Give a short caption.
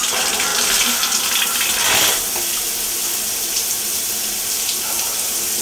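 Shower running.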